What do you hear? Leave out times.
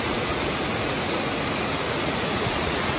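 Small rocky waterfall: water rushing and splashing down several cascades over rock, a steady, even sound of falling water.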